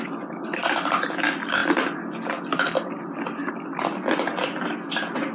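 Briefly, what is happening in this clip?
Scattered small clicks, taps and clinks of tableware and things being handled at a table.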